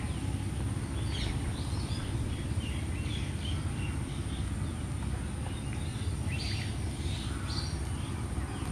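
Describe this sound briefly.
Open-air paddy-field ambience: a steady low rumble with birds chirping on and off, in short scattered calls.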